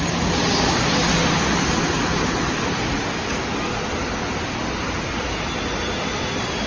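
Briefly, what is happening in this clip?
SEPTA Regional Rail electric train moving along the station platform.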